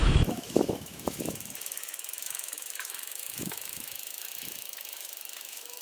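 Wind buffeting an action camera's microphone on a moving mountain bike, cutting off abruptly under half a second in. After that the scene is quiet, with a few soft knocks and faint thuds.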